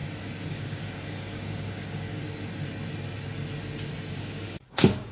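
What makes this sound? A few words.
air fryer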